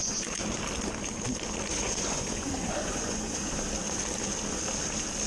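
Mountain bike tyres rolling over a dirt forest trail covered in dry fallen leaves: a steady crackling rustle with a few small knocks from the bike, and a faint high steady hiss underneath.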